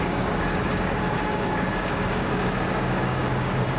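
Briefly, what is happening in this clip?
Tractor engines running steadily.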